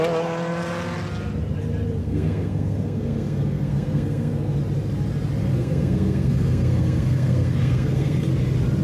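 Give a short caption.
A race car's engine running under load, a low steady drone that grows gradually louder.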